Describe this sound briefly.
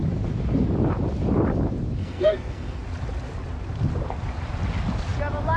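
Seawind 1600 catamaran motoring away from a dock: a low steady rumble of engine and wind on the microphone, with water moving along the hulls.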